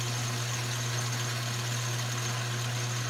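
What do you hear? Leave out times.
Metal lathe running steadily, its motor and drive humming as it spins a brass bar.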